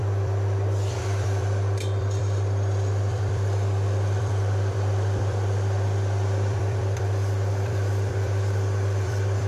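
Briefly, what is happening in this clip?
Induction cooktop running under a steel saucepan of water, pandan leaves and palm sugar: a loud, steady electrical hum with fan noise.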